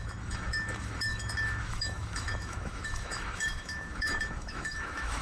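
A hunting dog's collar bell jingling in short, irregular metallic rings about three times a second as the dog works through the grass, over a low rumble.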